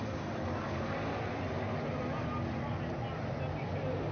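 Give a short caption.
A field of 410 sprint cars racing at full throttle on a dirt oval, the many engines blending into one loud, continuous sound whose pitch rises and falls as the cars pass. The cars are back under green after a caution.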